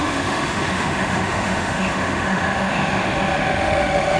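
Electric motors and propellers of a radio-controlled Hughes H-4 Hercules scale model droning steadily in flight, a few even tones together, getting a little louder near the end.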